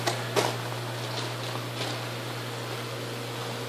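Steady low hum under a faint even hiss, with a few faint clicks in the first second.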